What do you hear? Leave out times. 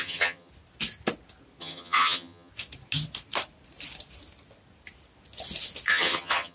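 Scattered small clicks, taps and scrapes of a solar light being taken apart by hand: a screwdriver working the circuit board's screws while the plastic housing, battery and board are handled.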